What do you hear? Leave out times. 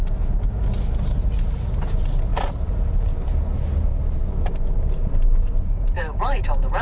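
Steady low rumble of a car's engine and tyres heard from inside the cabin while driving on a wet road, with a few faint scattered clicks and rattles.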